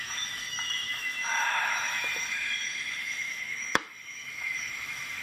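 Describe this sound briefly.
Metal clicks as a T-shank jigsaw blade is pushed into the blade holder of a Leatherman Surge multi-tool.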